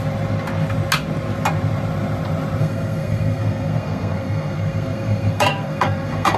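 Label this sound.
machine hum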